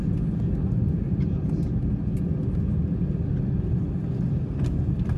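Steady low rumble inside an airliner's cabin as the plane rolls along the ground after landing: engine noise and wheel rumble heard through the fuselage.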